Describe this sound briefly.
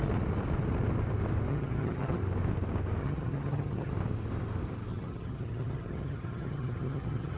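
Kawasaki Versys 650's parallel-twin engine running steadily at cruising speed, with wind rushing over the microphone.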